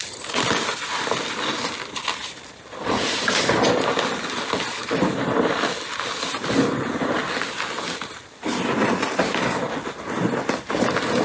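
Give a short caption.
Blocks of gym chalk (magnesium carbonate) coated in coloured powder being crumbled and crushed between bare hands: dry crunching and crackling with many sharp snaps as pieces break.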